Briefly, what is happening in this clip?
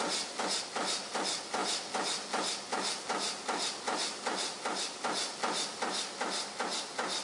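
Mechanical punch press running continuously, punching copper zipper slider springs.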